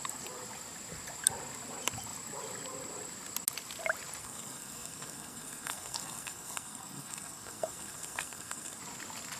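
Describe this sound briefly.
Insects droning steadily at one high pitch.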